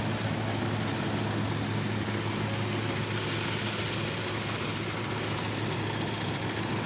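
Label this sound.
tractor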